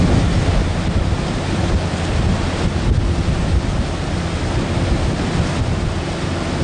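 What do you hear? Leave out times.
Wind buffeting the microphone over rushing water, with a low steady boat engine hum underneath.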